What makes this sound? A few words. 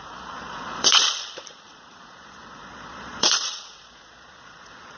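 suppressed pistol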